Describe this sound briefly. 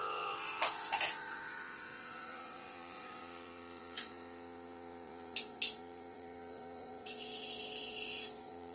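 FoodSaver vacuum sealer's pump running steadily, drawing air out of a glass jar through the jar sealer attachment and hose.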